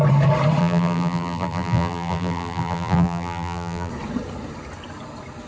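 Test flush of a newly fitted concealed-cistern toilet, set off from the push-button frame: a sudden rush of water into the pan that slowly tails off into a quieter run, with a single knock about two and a half seconds in.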